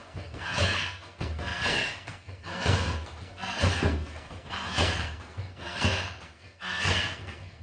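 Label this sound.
punch bag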